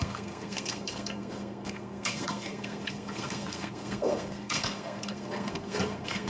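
A metal spoon stirring and scraping through chunky vegetables, chicken and broth in a stainless steel Instant Pot inner pot, with scattered clinks and a few sharper knocks against the pot wall. A low steady hum runs underneath.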